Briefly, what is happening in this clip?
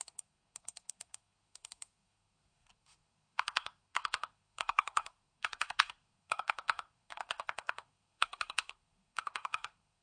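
Typing on a macropad fitted with Gateron Milky Yellow linear switches, an FR4 plate with plate foam, and double-shot SAL-profile keycaps. A few single keystrokes come first.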